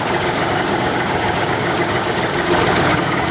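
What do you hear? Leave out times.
Tractor engine sound running at a steady, knocking idle, dubbed over a die-cast toy tractor that makes no engine noise itself.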